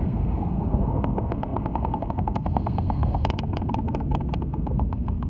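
Sperm whale clicks heard underwater: a train of rapid, evenly spaced clicks, about eight a second, starting about a second in and stopping just before the end, over a steady low underwater rumble.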